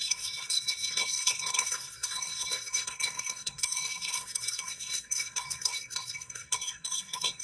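Metal wire whisk beating sauce in a bowl: a fast, continuous clicking as the wires strike the bowl, with a faint ringing.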